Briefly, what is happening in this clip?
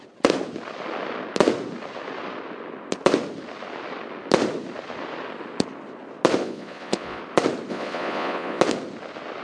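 A 100-shot 1.0-inch fireworks cake (Russkaya Pirotekhnika PC7510 'Sto v odnom') firing shot after shot.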